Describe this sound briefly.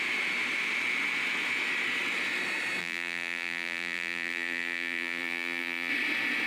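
Planetary stand mixer motor running at its lowest speed, its wire whisk beating egg whites to stiff peaks.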